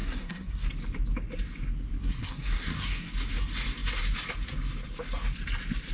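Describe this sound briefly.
A person chewing a mouthful of burger, with many small irregular wet clicks and smacks over a steady low hum.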